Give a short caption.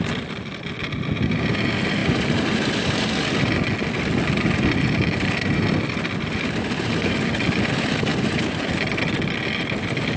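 Ice yacht running fast over lake ice.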